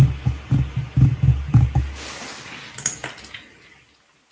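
A quick run of muffled low thumps, about four a second, fading out after about two seconds, followed by a few faint clicks.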